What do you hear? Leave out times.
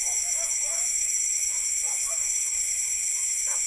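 Night insect chorus of crickets and cicadas, a steady high-pitched drone, with distant dogs barking on and off.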